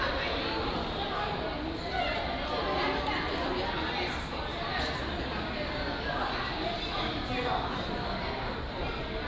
Beigan Airport, Taiwan - At the airport
At the airport, Baggage claim area